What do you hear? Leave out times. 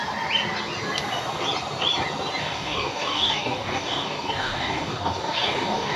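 Many small birds chirping in quick, short calls over a steady background hum.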